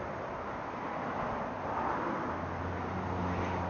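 Steady outdoor background noise of a back yard, with the low, even hum of a distant engine coming in about halfway through.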